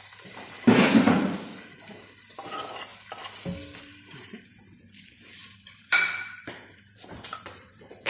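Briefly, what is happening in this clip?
A knife scraping and tapping on a wooden cutting board and against a steel pan as sliced red peppers are pushed off into the pan, with oil sizzling.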